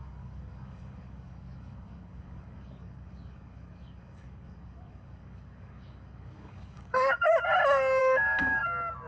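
Seven-month-old Plymouth Rock rooster crowing once, a loud call of about two and a half seconds starting some six and a half seconds in.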